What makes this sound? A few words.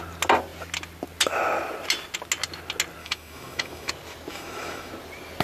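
torque wrench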